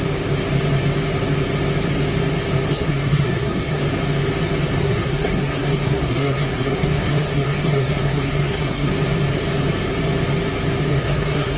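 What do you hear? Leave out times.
Tower air fryer oven running mid-cook: its fan gives a steady hum with an even rush of air.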